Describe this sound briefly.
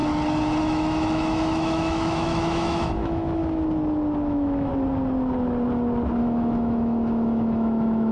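Engine of a track-day vehicle heard onboard through a lap.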